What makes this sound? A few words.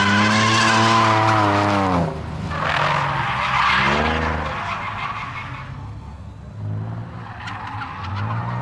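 drifting car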